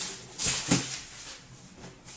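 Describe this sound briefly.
Hands handling trading card packs and a metal card tin: irregular clicks, knocks and crinkly rustles as the tin is opened and foil packs are lifted out and set down in a stack on a glass counter.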